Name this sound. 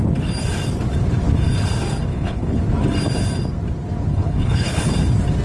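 sail winch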